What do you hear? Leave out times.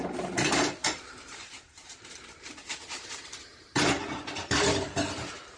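Hurried kitchen clatter of dishes, bowls and utensils being grabbed and set down: a rapid, irregular run of knocks and clinks, a few ringing briefly.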